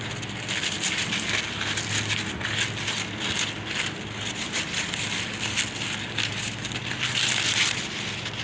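Crepe paper rustling and crinkling irregularly as hands wrap and press it around a small plastic bottle, a little louder about seven and a half seconds in, over a low steady hum.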